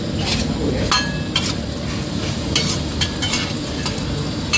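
Roti frying on a flat steel griddle, sizzling steadily, with several sharp clicks of metal spatulas striking and scraping the griddle; the loudest click comes a little after a second in.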